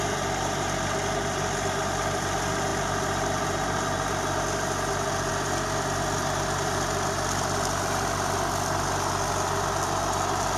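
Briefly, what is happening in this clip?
Holder A55 articulated tractor's diesel engine running with a Röll Compact double rotary mulcher mowing grass.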